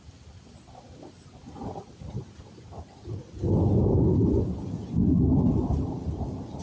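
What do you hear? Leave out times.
Thunder.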